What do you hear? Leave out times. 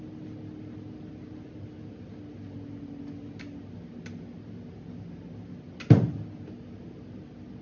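Steady mechanical hum of an ice arena's air-handling machinery, with a few faint clicks.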